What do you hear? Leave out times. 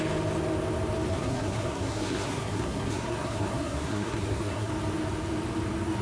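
A baritone holds one long sung note with vibrato over sustained piano chords, slowly easing in loudness.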